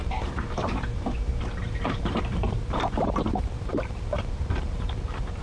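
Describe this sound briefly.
Used automatic transmission fluid poured from a plastic tub into a funnel on a plastic oil jug, with irregular splashes.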